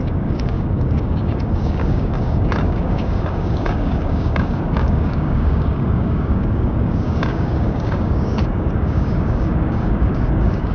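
Steady low wind rumble on the microphone, with a cat's scattered wet chewing and licking clicks close by as it eats wet food from a metal dish.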